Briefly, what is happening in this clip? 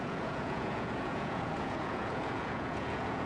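Classic pulling tractor's engine running steadily under heavy load as it drags a weight-transfer sled across the dirt.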